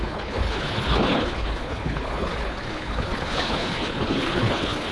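Wind buffeting the microphone over lapping sea water, with water splashing about a second in and again past three and a half seconds as a capsized sea kayak is rolled back upright.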